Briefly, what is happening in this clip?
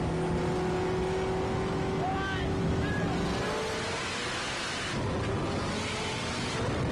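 A Corvette ZR1's V8 and a turbocharged K20 four-cylinder in an Acura RSX, side by side. They cruise at a steady roll speed.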